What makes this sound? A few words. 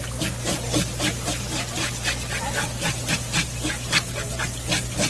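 fish scaling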